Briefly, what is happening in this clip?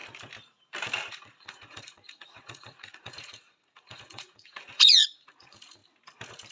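Male Indian ringneck parakeet chattering in a run of quieter clicking, muttering bursts.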